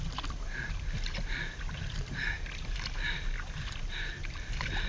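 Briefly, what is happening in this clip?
Kayak paddle strokes.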